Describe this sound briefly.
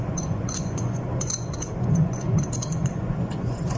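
Wire whisk beating yogurt in a bowl.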